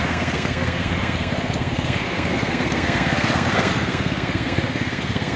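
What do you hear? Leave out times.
Small waves washing in over a pebbly beach, swelling now and then, with wind buffeting the microphone.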